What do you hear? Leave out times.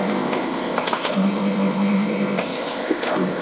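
A Bosch electric hand mixer runs steadily, its beaters churning a thick batter in a stainless steel bowl. The motor hum carries throughout, with a few sharp knocks along the way.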